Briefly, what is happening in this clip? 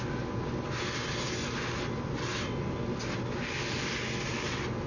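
Blue paper shop towel rubbed in repeated strokes of uneven length along the smoker's metal frame, wiping it down with Windex to clean off contaminants before painting.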